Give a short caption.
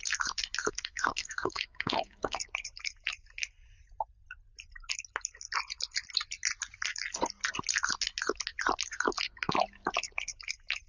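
A cat chewing raw beef slices, close-miked: a fast, uneven run of clicks and smacks.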